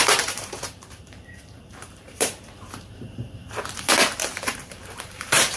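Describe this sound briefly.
Product packaging being unwrapped and handled by hand: irregular bursts of rustling and crinkling.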